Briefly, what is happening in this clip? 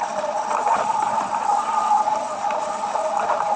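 Sailboat running downwind under spinnaker: water rushing along the hull, with a steady wavering hum and a few faint knocks from the boat.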